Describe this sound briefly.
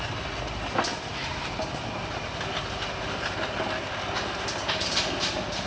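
Spawning machine pressing compost as it runs on its wheels along the mushroom shelf rails: a steady mechanical running noise.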